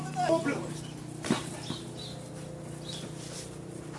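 A short shouted call from a player, then about a second and a half in a single sharp thump of a football being kicked on artificial turf, with a lighter tap just after. A steady low hum runs underneath.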